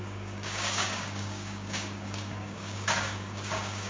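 Rottweiler puppy's paper rustling: several short crinkles of newspaper as the puppy carries and shakes it, with paws pattering on the floor, over a steady low hum.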